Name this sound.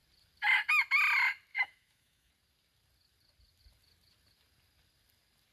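rooster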